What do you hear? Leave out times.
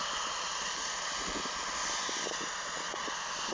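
Distant CLAAS Lexion combine harvester running as it harvests, heard as a steady hiss and drone, with small scattered knocks on the microphone.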